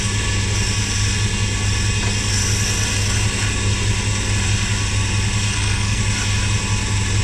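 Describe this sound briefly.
A wood lathe motor running steadily with a hand chisel scraping and cutting a spinning wooden pen blank.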